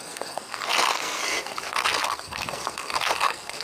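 Footsteps swishing through short grass, one step about every second.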